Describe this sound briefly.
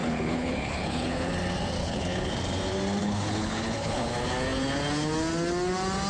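Rotax DD2 kart's 125 cc two-stroke single-cylinder engine heard onboard at racing speed, its pitch dropping and rising quickly as it brakes and accelerates through a run of corners.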